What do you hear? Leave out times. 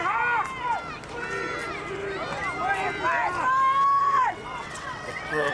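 Football spectators shouting and cheering during a running play, several voices overlapping.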